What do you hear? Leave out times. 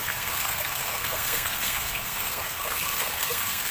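Shallow rocky stream trickling steadily, with a few faint clicks and small splashes as a whole chicken is handled and rinsed in the water.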